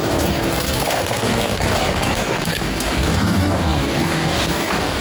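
Steady rumble and rattle of suitcase wheels rolling onto a moving walkway, with the walkway's drive running. There are a few sharp clicks in the first half and a louder low rumble about three seconds in.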